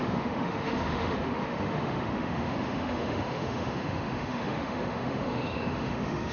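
Steady street traffic noise as a NovaBus RTS transit bus pulls away and fades down the street. A brief, loud hissing burst comes near the end.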